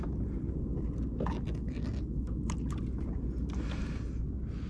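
Steady low wind rumble on an action-camera microphone at sea, with scattered small clicks and knocks from handling a fishing rod and spinning reel; one sharper knock about one and a half seconds in, and a brief rush of hiss near the end.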